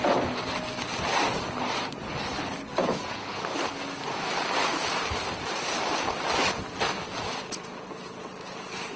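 Wind buffeting the microphone over rushing water, the noise swelling and fading every second or so with a few sharper gusts.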